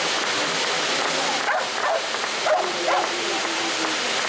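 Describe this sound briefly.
Ground fountain fireworks (gerbs) burning with a steady, loud rushing hiss of sparks.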